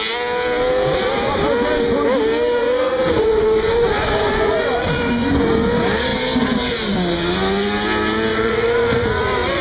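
Several autocross buggy engines revving on a dirt track. The pitch rises and falls repeatedly as the cars brake and accelerate through the corner, and one engine note drops low about seven seconds in as a car runs past.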